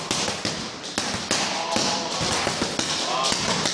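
Boxing gloves smacking into focus mitts in quick combinations: a dozen or more sharp hits, bunched in runs of two to four with short gaps between.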